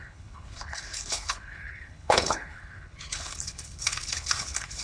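Dry firewood sticks clattering and clicking as they are picked out of a plastic crate for a clay stove fire. There is one sharp crack about two seconds in and a quick run of clicks near the end, with birds calling faintly in the background.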